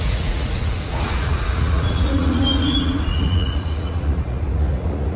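New York City subway 6 train on the Lexington Avenue line running along the station platform: a steady rumble, with the wheels squealing in thin high tones for a second or two around the middle.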